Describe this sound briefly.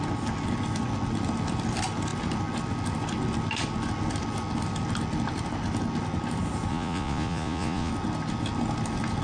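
Induction cooker running under a pot of simmering oats: a steady fan hum with a faint constant high whine.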